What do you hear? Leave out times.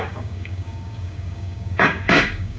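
Scattered light knocks, clicks and rustles.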